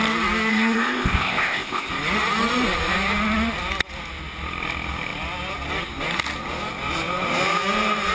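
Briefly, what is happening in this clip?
KTM 85 two-stroke motocross bike's engine revving hard and rising and falling in pitch over and over as it is ridden through the gears on a dirt track, with other dirt bikes nearby and wind rushing over the mount.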